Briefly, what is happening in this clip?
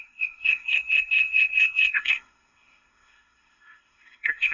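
A songbird singing two phrases.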